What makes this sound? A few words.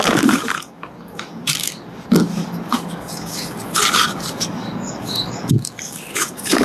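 plastic wrapping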